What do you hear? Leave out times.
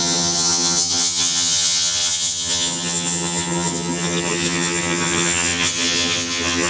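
Diesel engines of a JCB backhoe loader and a farm tractor running.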